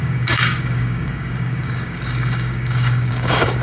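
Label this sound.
airsoft gun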